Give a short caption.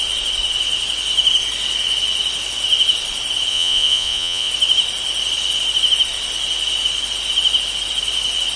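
Insects trilling in a steady, rapidly pulsing high-pitched chorus, with faint short higher chirps scattered through it.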